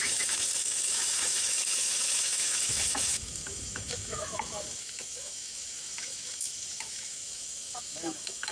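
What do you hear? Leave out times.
Shrimp frying in oil in a nonstick pan.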